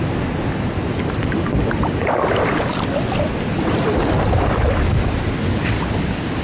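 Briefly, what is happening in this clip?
Kayak paddle strokes: about six splashing swishes of water off the paddle blade at uneven intervals, over a steady background hiss.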